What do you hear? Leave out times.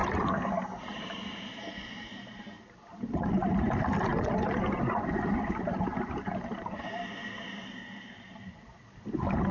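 Scuba diver breathing through a regulator underwater.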